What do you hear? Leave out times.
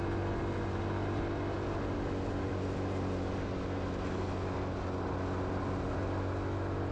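A road vehicle's engine running steadily at a constant speed: an even hum with road noise.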